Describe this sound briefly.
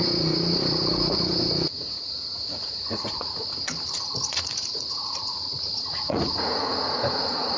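Steady high-pitched buzz of an insect chorus in roadside trees.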